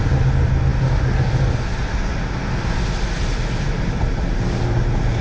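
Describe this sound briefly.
BMW M340i's turbocharged inline-six running under way, over a steady rush of tyre noise through snow.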